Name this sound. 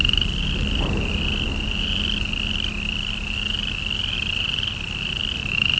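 animal calls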